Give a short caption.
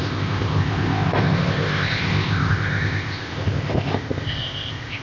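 A motor vehicle's engine running close by.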